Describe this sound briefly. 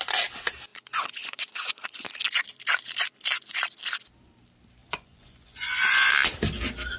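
Clear tape being pulled off its roll and wound around a deba knife blade: a run of quick crackling peels, a short pause.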